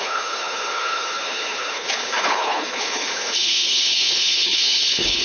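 Automated battery-module assembly machinery running: a steady mechanical hum with a thin held tone and a few clicks about two seconds in, then a steady hiss from about three and a half seconds in.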